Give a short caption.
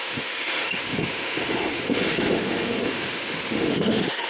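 Wind buffeting the microphone of a moving bicycle, over the steady hiss of tyres rolling on asphalt.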